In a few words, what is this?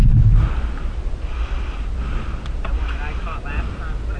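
wind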